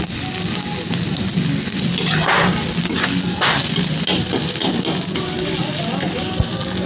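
Chopped onions sizzling in hot oil in a kadhai while being stirred, with clicks and a few sharper scraping strokes against the pan, the loudest about two and a half and three and a half seconds in.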